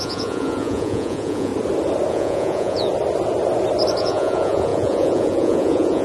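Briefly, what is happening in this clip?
Rainforest ambience fading in.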